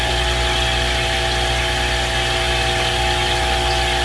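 Steady electrical hum of running aquarium equipment, a low drone with a few fixed higher tones and no change in level.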